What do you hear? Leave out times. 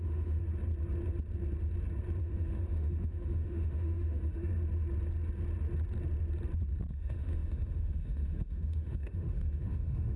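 Wind buffeting a stem-mounted GoPro's microphone on a road bicycle moving at high speed: a loud, steady low rumble.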